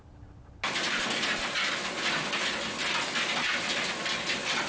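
Dachshunds trotting on a running treadmill: a steady rushing of the belt and motor that starts suddenly about a second in, with quick uneven taps of paws on the belt.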